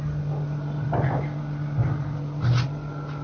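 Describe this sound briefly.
A steady low hum.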